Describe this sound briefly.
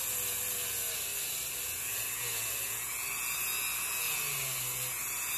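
Dremel rotary tool running at high speed with a wire brush wheel, scrubbing rust off a steel shotgun barrel: a steady high-pitched whine that doesn't change.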